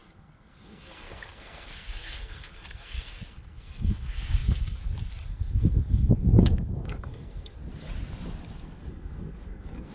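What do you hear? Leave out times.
Wind buffeting the microphone in gusts.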